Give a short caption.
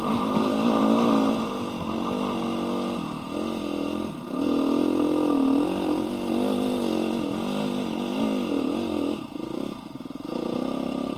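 Husqvarna dirt bike engine heard from the rider's helmet camera, revving up and down as the bike is ridden along a trail.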